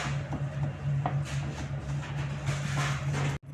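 Kitchen knife chopping green chillies and garlic on a plastic cutting board, a series of strokes over a steady low hum. The sound breaks off abruptly near the end.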